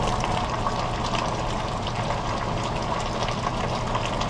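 Braising sauce of a hairtail and potato stew bubbling in a pot: a dense run of small irregular pops over a steady low hum.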